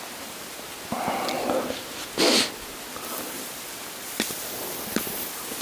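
One loud, short sniff close to the microphone about two seconds in, after softer breathing; a few sharp clicks follow later.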